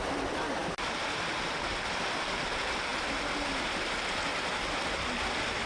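River water running steadily, an even rushing noise that holds unbroken from about a second in.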